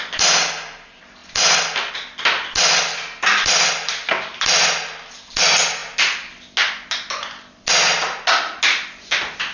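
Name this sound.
CO2 pistol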